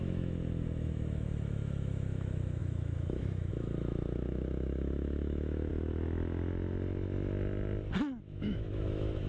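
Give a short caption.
Motorcycle engine and exhaust under way, its pitch climbing with the throttle and dropping back again and again as the rider shifts and rolls off.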